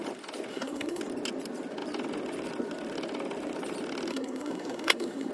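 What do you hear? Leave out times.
Hand-tool work tightening a new alternator's mounting bolts: a low steady rustle with a few sharp metallic clicks and clinks.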